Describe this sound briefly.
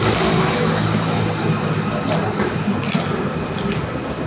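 A person chewing a crisp-crusted slice of sourdough pizza, with small crunching clicks over a low, steady street hum.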